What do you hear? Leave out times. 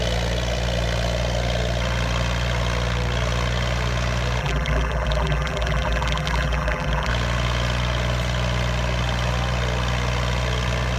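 Massey Ferguson 240's three-cylinder diesel engine running steadily under heavy load, hauling a trolley piled with sugarcane.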